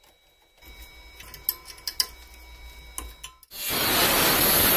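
A few faint clicks and taps, then about three and a half seconds in an angle grinder's cutting disc starts cutting steel with a loud, steady grinding noise.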